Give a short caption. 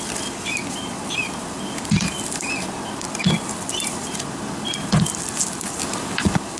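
Metal blade chopping through bars of glittery soap.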